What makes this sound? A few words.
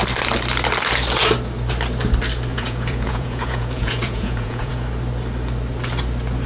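plastic wrapper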